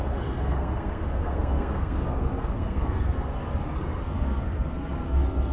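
Outdoor night ambience: a steady high insect trill with short high chirps every couple of seconds, over a low steady rumble.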